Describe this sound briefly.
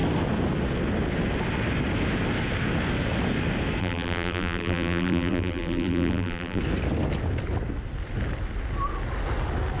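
Wind buffeting the microphone of a rider on a moving electric scooter: a steady, loud rush with a low rumble underneath.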